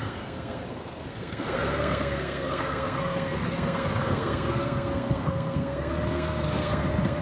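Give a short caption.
A motor vehicle's engine running steadily.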